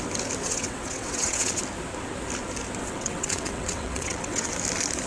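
Clear plastic packaging bag crinkling irregularly as a hand handles the juicer jar of a mixer grinder inside it.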